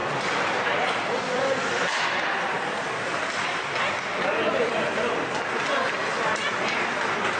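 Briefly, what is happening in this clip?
Ice hockey game in an arena: overlapping shouts and calls from players and spectators, with knocks of sticks and puck on the ice and boards.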